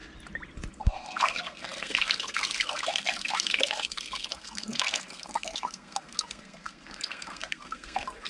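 Water splashing and dripping around a large carp held up in the lake by hand. It is busiest between about one and five seconds in, then thins to lighter drips and trickles.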